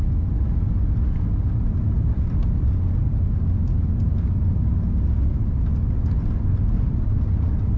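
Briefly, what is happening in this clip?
Cabin noise of an Airbus A350-900 at take-off thrust, heard from a window seat beside its Rolls-Royce Trent XWB engine: a steady, deep rumble through the take-off roll and lift-off.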